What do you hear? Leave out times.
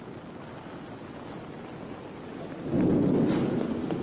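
Steady rain falling.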